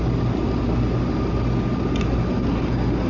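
Steady low kitchen hum with a few faint light clicks of metal tongs as spaghetti is lifted into a skillet, about two seconds in and again near the end.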